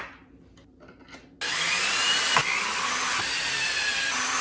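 A light knock, then about a second and a half in a cordless drill starts driving a screw through a 3D-printed plastic bracket into a wooden chair leg, its motor whine slowly dropping in pitch as the screw bites, and it stops abruptly.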